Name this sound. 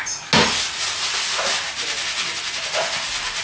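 hair washing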